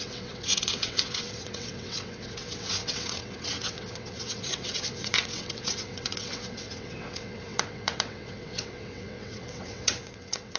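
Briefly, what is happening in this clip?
Glossy gift-wrapping paper being folded and creased by hand around a small box: irregular crisp crinkles, rustles and small clicks.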